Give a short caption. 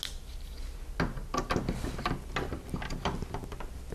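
Plastic LEGO pieces handled and pressed into a model: scattered light clicks.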